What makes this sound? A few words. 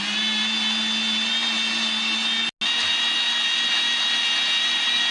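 blender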